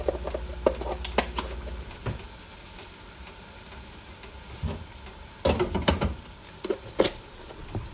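Stovetop cooking: a utensil knocking and clinking against a pot a few times, loudest about five and a half to six and a half seconds in and near the end, over a faint steady sizzle.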